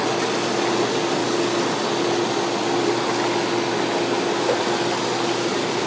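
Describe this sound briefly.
Four Winds hot tub running with both jet pumps on: water churning hard and the waterfall fountains splashing, over a steady pump hum.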